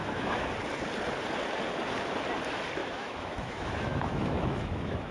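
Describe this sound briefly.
Sea surf washing and breaking against the rocks of a breakwater, with wind buffeting the microphone.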